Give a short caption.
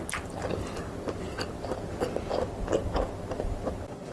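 Close-miked chewing and biting of rice, fish and raw leafy greens eaten by hand, with irregular crunches and clicks.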